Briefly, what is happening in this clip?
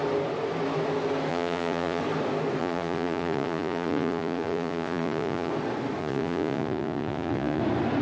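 A field of IMCA Modified dirt-track race cars running at speed together, their V8 engines making a steady, loud drone as the pack circles the track.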